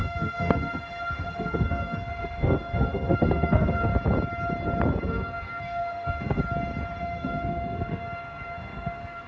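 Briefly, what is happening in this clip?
Rooftop outdoor warning siren sounding a tornado/air-raid test as one steady, unwavering tone at constant pitch.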